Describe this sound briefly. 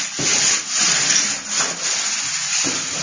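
Paint roller rolling very liquid primer onto a wall: a hissing rasp of nap on plaster in repeated strokes.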